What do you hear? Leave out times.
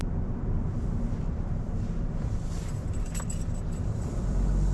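Car being driven, giving a steady low rumble of engine and road noise.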